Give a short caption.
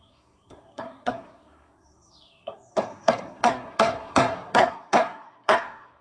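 Claw hammer striking the edge of a wooden frame, fixing welded wire mesh to it.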